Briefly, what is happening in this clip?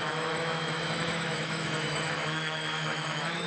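Quadcopter motors spinning APC 11x4.7 propellers, heard close from the onboard camera.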